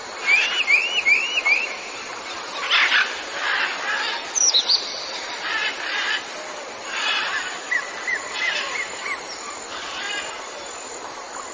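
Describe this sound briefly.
Several wild birds calling.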